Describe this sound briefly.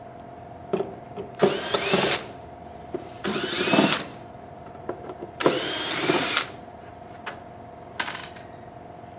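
Makita cordless drill with a Phillips bit backing out panel screws.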